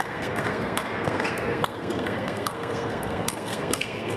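Many sharp clicks and short ringing pings in quick irregular succession, over a steady hiss and a faint constant hum.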